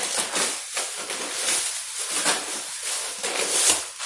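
Plastic bags rustling and crinkling unevenly as clear plastic packs of raw kerupuk crackers are pulled out of a black plastic bag inside a cardboard box.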